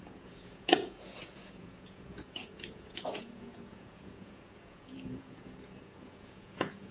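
Spoons and forks clinking and scraping on ceramic plates, with quiet chewing of fish and rice. The loudest is a sharp clink about half a second in, with a few more later and two near the end.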